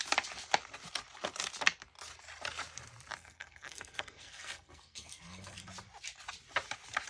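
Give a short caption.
Paper pages being cut and torn out of a hardback book and handled, with rustling and crisp crackles.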